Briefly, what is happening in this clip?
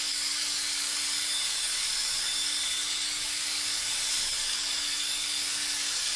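Electric drill running steadily, spinning a buffing pad to polish a plastic motorcycle windscreen.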